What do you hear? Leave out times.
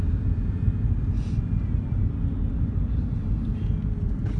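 Steady low rumble of a car driving on the road, with tyre and engine noise heard from inside the cabin.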